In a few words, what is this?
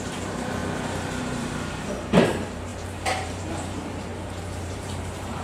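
restaurant ambience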